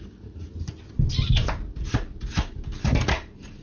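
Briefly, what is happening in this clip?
Tarot cards being shuffled by hand.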